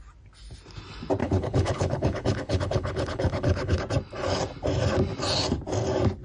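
A coin scratching the coating off a paper scratchcard: rapid back-and-forth strokes that start about a second in and stop shortly before the end.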